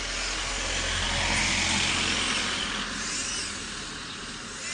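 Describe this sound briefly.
Tiny whoop quadcopter motors whining in short bursts.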